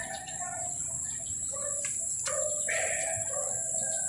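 Small birds chirping faintly, with a steady high-pitched whine underneath and two light clicks about halfway through.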